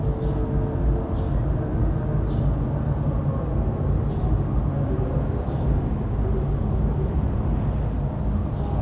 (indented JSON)
{
  "title": "Berlin Bürknerstr., backyard window - mayday evening, sound of nearby demonstration",
  "date": "2009-05-01 20:00:00",
  "description": "01.05.2009 20:00",
  "latitude": "52.49",
  "longitude": "13.42",
  "altitude": "45",
  "timezone": "Europe/Berlin"
}